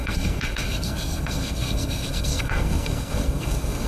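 Chalk writing on a blackboard: scratchy strokes with scattered sharp taps of the chalk against the board, several in the first second and one more near three seconds in.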